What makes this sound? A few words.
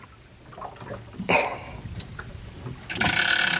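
fishing reel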